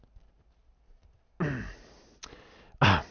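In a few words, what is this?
sigh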